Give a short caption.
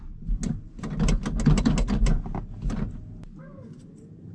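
Old truck engine being cranked over by its starter without catching.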